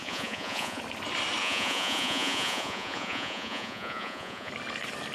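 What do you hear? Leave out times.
Pork pieces bubbling and sizzling in their own juices in a pot, with the clicks and scrapes of a wooden spoon stirring them.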